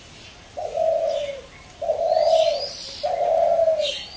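A dove cooing, a long low note repeated about every second and a quarter, with faint high chirps of small birds between the coos.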